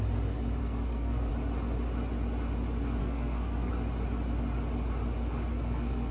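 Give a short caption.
Steady low hum of room noise.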